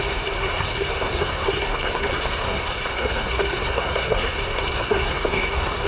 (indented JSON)
{
  "title": "Shuangcheng Rd., Xindian Dist. - Bird and Stream",
  "date": "2012-01-18 16:36:00",
  "description": "Bird and Stream, Aircraft flying through\nZoom H4n + Rode NT4",
  "latitude": "24.94",
  "longitude": "121.50",
  "altitude": "217",
  "timezone": "Asia/Taipei"
}